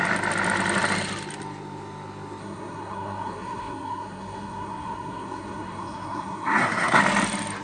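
Electric sewing machine stitching in two short runs, one of about a second and a half near the start and one of about a second near the end, over a steady hum.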